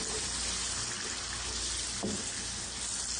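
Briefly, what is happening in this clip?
Oil sizzling steadily around sweet potato slices frying in a pot with caramelizing sugar. A wooden spatula knocks and scrapes against the pot many times as the slices are turned.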